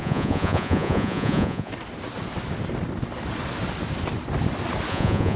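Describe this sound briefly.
Wind buffeting the microphone in gusts over water rushing and splashing against the hull of a moving boat.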